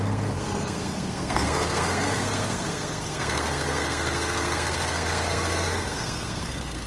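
Renault Magnum 440 truck's Mack-built diesel engine being revved from idle. It climbs in steps about one and three seconds in, holds at higher revs, and drops back near the end.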